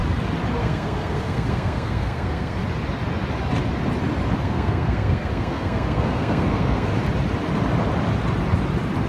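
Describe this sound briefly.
Wind buffeting the microphone over a steady low rumble of river and city traffic, including boat engines on the river.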